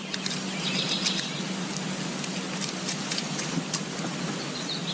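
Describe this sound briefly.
Small birds chirping in short, scattered calls over a steady hiss of background noise.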